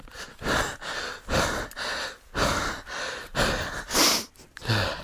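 Heavy, out-of-breath panting close to a helmet-mounted microphone, about one breath a second: a rider worn out from wrestling a stuck dirt bike.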